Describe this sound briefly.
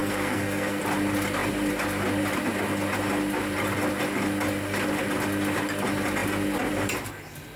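Hotpoint WMA30 washing machine tumbling its drum in the rinse: a steady motor hum with wet laundry and water sloshing and knocking inside the drum.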